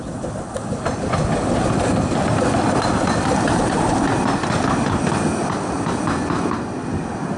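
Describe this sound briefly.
15-inch-gauge steam locomotive Whillan Beck moving slowly through the station while shunting its coaches, its wheels clicking and clattering over the pointwork.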